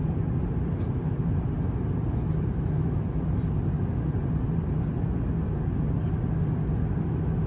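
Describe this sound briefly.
Airbus A350-1000 airliner cabin in flight: a steady, deep rush of airflow and engine noise that does not change.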